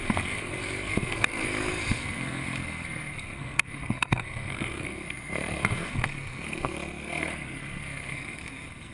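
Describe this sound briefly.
Motocross bike engine heard from a camera mounted on the bike, revving up and easing off repeatedly as it is ridden hard over rough dirt. Sharp knocks and clatter come through the bike as it hits the bumps.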